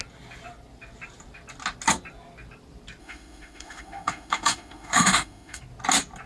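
Sony TC-K65 cassette deck being loaded: a clunk as the eject opens the cassette door about one and a half seconds in, a cluster of clicks and rattles as a cassette is pushed into the holder, then a sharp click as the door is snapped shut about five and a half seconds in.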